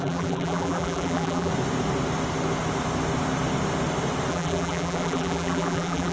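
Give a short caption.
Bombardier Q400 turboprop engines and propellers running steadily at taxi power, heard from inside the cabin: an even drone with a hum of several steady tones.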